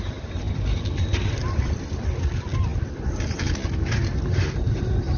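Dry, gritty sand-cement block crumbling in the hands: crunching and crackling as chunks break up and sand pours down, over a steady low rumble. A few faint bird chirps come through now and then.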